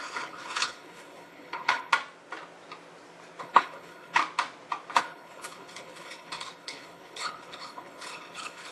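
Phillips screwdriver working the heat sink's screws in an opened computer case: sharp metallic clicks and clinks, a cluster of them between about one and a half and five seconds in, with lighter ticking and rattling of metal parts around them.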